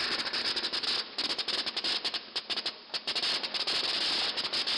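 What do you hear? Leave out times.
Colour-sorting machine running with olives pouring through it: a loud, dense, continuous rattling crackle of many rapid clicks.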